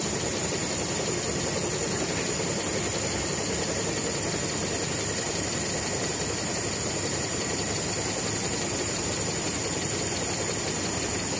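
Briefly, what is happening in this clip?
Full-embossing toilet roll rewinding machine running at steady speed: a continuous mechanical running noise with hiss and a steady high-pitched whine.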